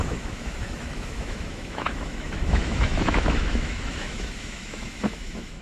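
Mountain bike rolling over a dirt trail: tyre rumble with sharp rattling clicks and knocks from the bike over bumps, and wind on the microphone. The rumble swells loudest about halfway through.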